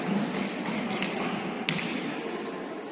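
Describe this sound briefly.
Futsal ball being kicked on a sports hall floor.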